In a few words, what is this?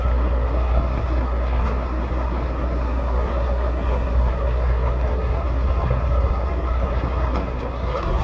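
truck engine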